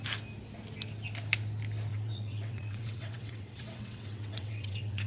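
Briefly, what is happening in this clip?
Dry palm-leaf sheaths crackling, rustling and snapping as they are handled and dragged over concrete, in scattered sharp crackles.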